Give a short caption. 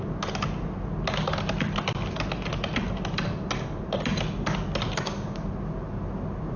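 Typing on a keyboard.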